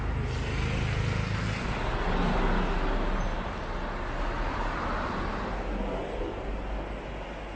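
A vehicle engine running, with a steady rush of traffic-like noise and a low rumble.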